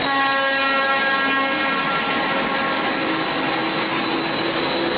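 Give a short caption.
Diesel locomotive hauling a passenger train past.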